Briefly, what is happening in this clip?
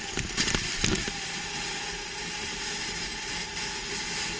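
Rental kart's engine heard on board the kart, running steadily with a pitch that rises and falls as it accelerates and lifts through the corners, over a mechanical rattle.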